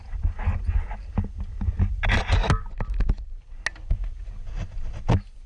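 Wind buffeting the camera microphone on a small fishing boat, a loud uneven low rumble, with several sharp knocks from gear against the hull and a short scraping rattle about two seconds in.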